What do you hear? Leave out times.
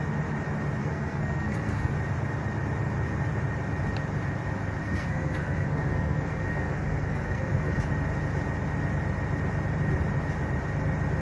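Interior noise of a Mercedes-Benz Citaro C2 articulated city bus: a steady engine drone and deep rumble.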